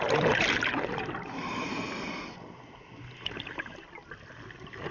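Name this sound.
scuba bubbles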